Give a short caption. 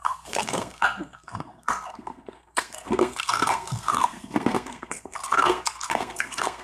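Close-miked wet mouth sounds of a Charms Blow Pop lollipop being sucked: irregular smacks, slurps and clicks of lips and tongue on the hard candy.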